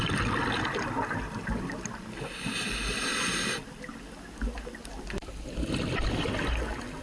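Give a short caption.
Scuba diver breathing through a regulator underwater.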